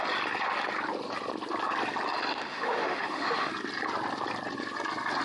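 Seawater splashing and streaming off a fish-corral net as it is hauled up by hand, with a catch of small fish crowded and thrashing in the net's bag at the surface. An uneven, crackling splash that swells and eases.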